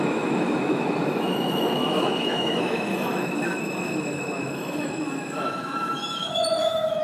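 Train running on rails, with long steady wheel squeals over the rolling noise; a lower squeal comes in near the end.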